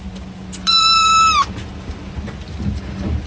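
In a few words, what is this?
kitten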